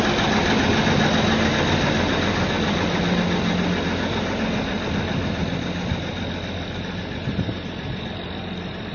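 Diesel engine of a Duomatic 08-32 track tamping machine running steadily, with a thin high whine over the engine note; the sound slowly fades.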